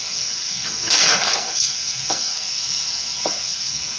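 Canola oil sizzling steadily around plantain slices shallow-frying in a nonstick pan. A metal fork clatters against the pan once sharply about a second in, then taps lightly a few times.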